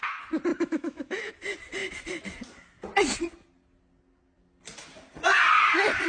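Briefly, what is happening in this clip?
A sudden loud outburst.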